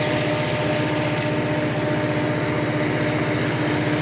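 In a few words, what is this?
freight train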